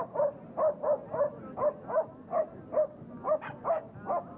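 A dog barking over and over in short, high yaps at an even pace of a little under three a second.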